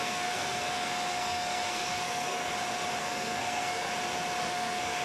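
Canister vacuum cleaner running steadily, a constant whine over the rush of air.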